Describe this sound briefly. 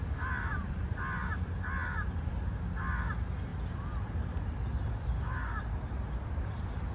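Crows cawing.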